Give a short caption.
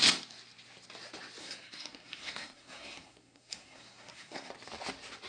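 A cardboard shipping box is opened and handled.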